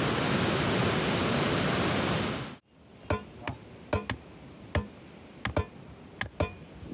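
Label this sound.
waterfall, hammering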